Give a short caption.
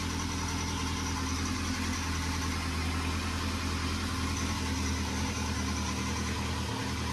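Kawasaki Z900's inline-four engine idling steadily as it warms up fresh oil after an oil change.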